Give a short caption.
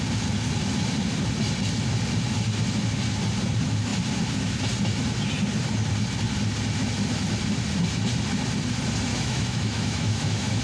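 Passenger train running steadily, heard from a window seat inside the carriage: a continuous low rumble of wheels on rails.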